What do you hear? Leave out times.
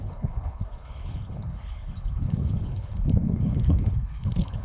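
Wind buffeting the microphone in a low, gusting rumble that rises and falls.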